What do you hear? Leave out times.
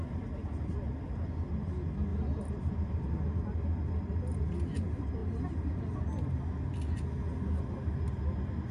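Steady low hum and rumble of a ropeway cabin travelling along its haul cable.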